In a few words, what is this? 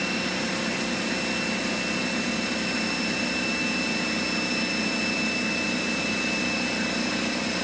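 air compressor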